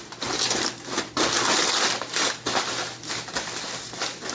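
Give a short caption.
Aluminium foil crinkling and crumpling in irregular bursts as it is pressed and moulded by hand around a head.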